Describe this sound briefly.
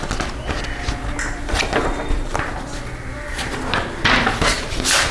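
Paper sheets rustling and being handled close to a clip-on microphone, in a few short scuffs.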